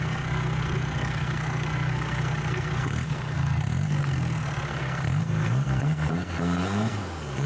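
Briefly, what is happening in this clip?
Off-road 4x4 engine running hard at steady high revs.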